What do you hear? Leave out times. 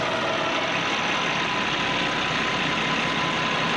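Motorhome's rear diesel engine idling steadily in the open engine bay, cold, with a steady whine over the running.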